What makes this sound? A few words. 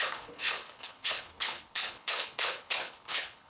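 axe cutting paper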